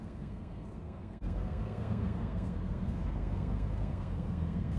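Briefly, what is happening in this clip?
Scania K230UB bus's diesel engine and drivetrain running, heard from inside the passenger cabin while driving.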